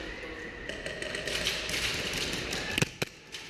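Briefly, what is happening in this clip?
Footsteps and gear rustle of a player moving on a concrete floor.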